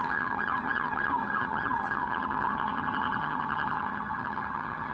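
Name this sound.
siren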